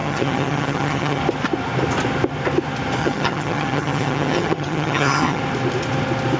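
Steady hum of a warship's machinery and ventilation inside a below-decks compartment, with scattered light clicks and knocks and a brief higher-pitched sound about four and a half seconds in.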